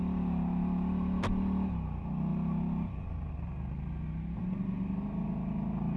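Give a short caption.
Quad bike (ATV) engine running under the rider on a rough trail, its revs rising and easing off again and again as the throttle is worked.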